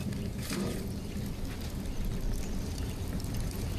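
Wood fire burning in a small stainless-steel camp wood stove with its door open: a steady rush of flames with light scattered crackling as the newly lit kindling catches. One short, sharper sound about a second in.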